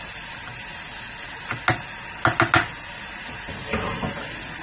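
A plastic slotted spoon knocking against a saucepan and a wooden cutting board as blanched green vegetable pieces are lifted out of the hot water. There is a quick run of sharp knocks two to three seconds in, then a softer clatter about four seconds in.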